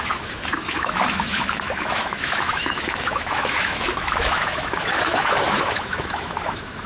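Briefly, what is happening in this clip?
Footsteps wading and splashing through a shallow, sandy stream.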